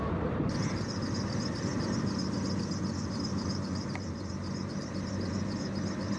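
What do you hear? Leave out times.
Diesel engines of Peterbilt semi trucks running.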